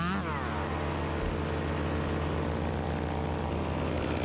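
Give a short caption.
Gas top-handle chainsaw cutting wood, revved to full throttle and bogging slightly under load in five bursts, dropping back to a steady idle in between.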